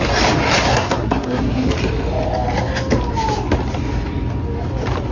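Light taps and knocks of cardboard Funko Pop boxes being handled and set down on carpet, a few scattered clicks, with a faint wavering tone underneath.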